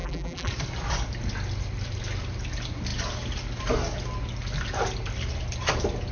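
Wooden spoon stirring saucy ground beef and diced tomatoes in a pot: soft wet squelching and scraping, with a few light knocks of the spoon against the pot, over a steady low hum.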